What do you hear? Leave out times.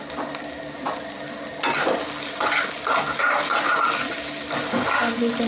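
Potato wedges and sliced onions sizzling in oil in a wok, stirred and turned with a metal spatula.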